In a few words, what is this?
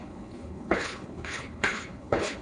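spoon scraping bowl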